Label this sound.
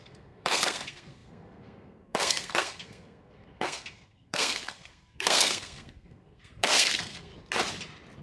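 gunshot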